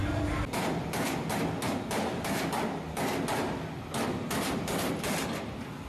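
Repeated hammer blows, about three or four strikes a second for some five seconds, with a short break about two-thirds of the way through, during work on a pickup cab's floor.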